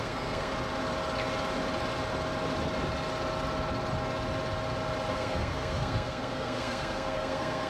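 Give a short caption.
Steady machinery drone with a constant hum at several fixed pitches.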